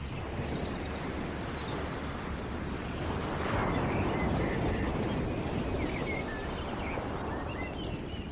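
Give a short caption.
Background nature ambience.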